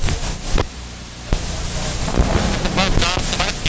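VHS tape glitch at a recording break: sharp pops, a short dropout to near silence about a second in, then crackly noise with more clicks and faint garbled fragments of the soundtrack.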